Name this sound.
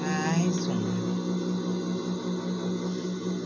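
sewing machine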